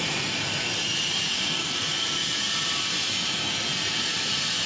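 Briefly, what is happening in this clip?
Stainless-steel strawberry bubble washing machine running: its bubble generator churns the water in the tank while the spray-bar nozzles hiss, making a steady rushing noise with a faint low hum beneath.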